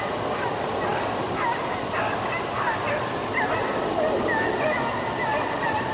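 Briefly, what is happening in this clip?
Distant animal calls: many short faint calls scattered throughout, several falling in pitch.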